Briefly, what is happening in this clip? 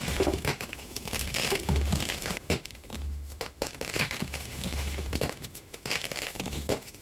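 Blocks of gym chalk snapped and crushed by hand: dry crunching and crumbling with sharp snaps, in bursts broken by short pauses.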